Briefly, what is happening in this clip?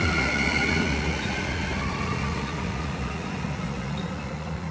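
Brisbane electric suburban train running, with a low rumble and a motor whine that slowly rises in pitch, typical of a train gathering speed.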